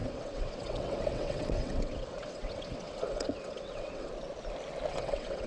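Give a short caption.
A steady, gentle wash of water with scattered sharp taps and clicks.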